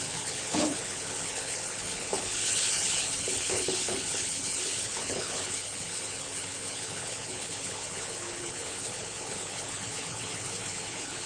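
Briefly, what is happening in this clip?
Sliced onions and spices frying in oil in a non-stick kadai, sizzling steadily as red lentils are stirred in with a spatula.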